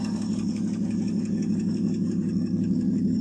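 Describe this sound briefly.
1959 Ford F250's inline six-cylinder engine idling steadily, an even pulsing run. It is the truck's first start in three to four years, running on gas poured into the carburetor.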